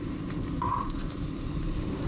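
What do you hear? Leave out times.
Spinach-and-egg omelette sizzling in a nonstick frying pan while cheese slices are laid on it and a spatula folds it over, with a few light scrapes and clicks.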